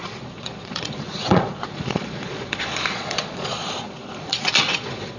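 A taped cardboard parcel being handled on a tile floor, with light rustling and small scattered clicks. There is a thump about one and a half seconds in, and a sharp click from the box cutter near the end.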